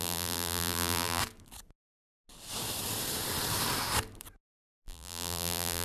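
Large knife blade slicing through a soft orange block, heard as three separate cuts, each a gritty crackling hiss lasting over a second, with dead silence between them.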